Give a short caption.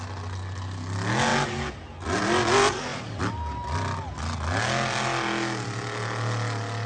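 Monster truck engine revving hard in repeated bursts, its pitch climbing and falling as the throttle is worked.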